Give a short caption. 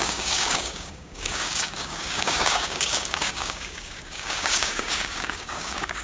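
Weathered old newspaper rustling and crinkling as its pages are unfolded and turned by hand.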